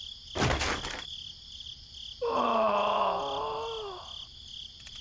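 Steady, evenly pulsing cricket-like chirping in the background, with a quick rising whistle-like sweep at the start, a sharp thump about half a second in, and a drawn-out voice-like sound falling in pitch around the middle.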